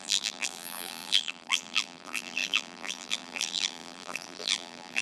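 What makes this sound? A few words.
macaque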